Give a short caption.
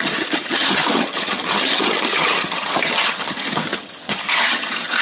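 Foil seal of a plastic moisture-absorber tub being cut and torn open with a knife, with foil crinkling and the plastic tub clicking and rustling as it is handled.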